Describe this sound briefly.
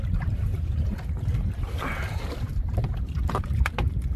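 Seawater lapping and sloshing around a man wading beside a boat's bamboo outrigger, over a steady low rumble of wind on the microphone.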